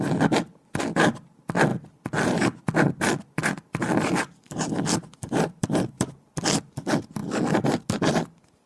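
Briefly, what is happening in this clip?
A pen writing on paper.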